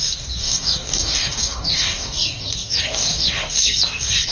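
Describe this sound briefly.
Domestic chicks peeping.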